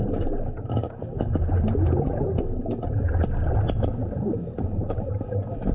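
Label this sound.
diver breathing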